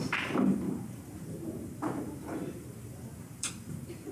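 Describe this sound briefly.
Pool balls clacking in a pool hall.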